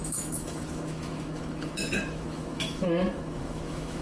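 Metal forks clinking and scraping on plates as people eat, with a couple of sharp clinks. A brief vocal sound about three seconds in, over a low steady room hum.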